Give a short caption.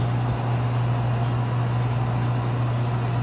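Aquarium filter running: a steady low hum.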